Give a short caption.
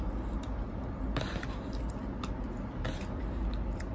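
Close-up eating sounds of noodle soup being chewed, with irregular small clicks of chopsticks against the bowl over a low steady hum.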